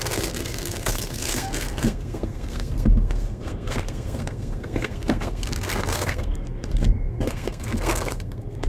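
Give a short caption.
Plastic shrink-wrap and foil trading-card pack wrappers crinkling and tearing as a hobby box is unwrapped and its packs handled, in irregular bursts of crinkling with quieter stretches between.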